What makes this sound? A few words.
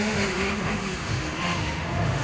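motorcycle engine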